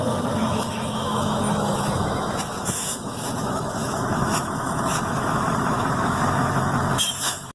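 Converted school bus engine running steadily as the bus drives slowly by and turns in, with a few faint clicks. The sound cuts out briefly near the end.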